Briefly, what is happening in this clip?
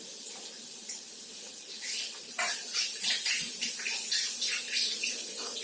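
A cat chewing and chomping juicy watermelon.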